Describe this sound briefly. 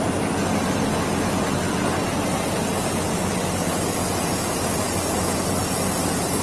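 Solar PV ribbon tinning machine line running: a steady mechanical noise over a low hum.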